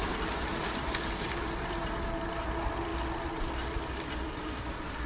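Touring bicycle rolling over stone paving and concrete: a steady rumble of tyres on the hard surface, with a faint steady hum.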